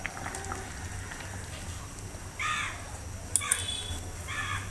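A crow cawing three times, starting just after the middle, over the low steady simmer of dal in a pan and faint clicks of a spatula stirring.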